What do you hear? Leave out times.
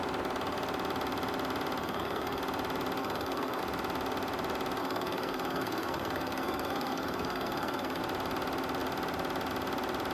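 Super 8 film projector running steadily: a constant motor hum with a fine mechanical whirr from the film transport.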